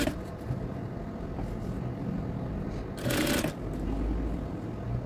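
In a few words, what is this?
sewing machine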